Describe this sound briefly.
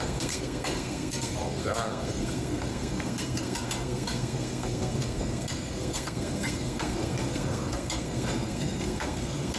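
Metal spatula and fork scraping, chopping and turning fried rice on a hot steel teppanyaki griddle. The rice sizzles under frequent light clicks of metal on the steel plate, over a steady low hum.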